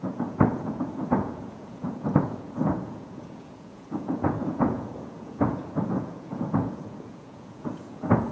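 Distant aerial firework shells bursting: an irregular run of sharp bangs in several clusters, each trailing off in a low rumble.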